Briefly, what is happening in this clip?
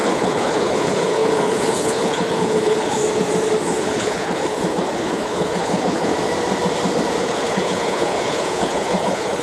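South Western Railway electric multiple unit passing close by, its wheels rumbling and clattering over the rails and junction, with a faint whine that drops in pitch.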